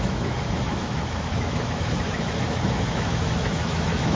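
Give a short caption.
Small locomotive's engine running steadily at low revs as the engine rolls slowly past, growing a little louder as it comes close.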